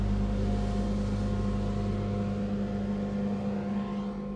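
A loud machine running on the street, a steady engine drone with a deep hum and a hissing noise over it, growing fainter near the end as it moves off.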